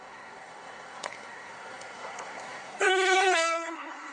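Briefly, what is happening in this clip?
Approaching electric multiple unit sounding its two-tone horn: a higher note stepping down to a lower one.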